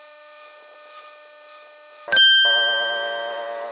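A bright bell-like ding, struck once a little over two seconds in and ringing away over about a second, then a steady buzzing tone of several pitches.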